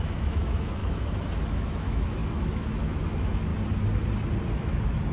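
Street traffic noise: a steady low rumble of passing road vehicles.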